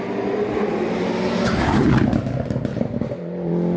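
Hill-climb race car engine at full throttle as the car passes close by, loudest about two seconds in. After a sudden change near the end, another engine is heard at a steady note in the distance.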